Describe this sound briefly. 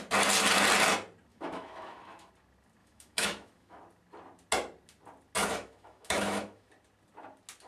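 High-voltage arc from a microwave oven transformer burning across an alarm clock's circuit board, buzzing and crackling in irregular bursts.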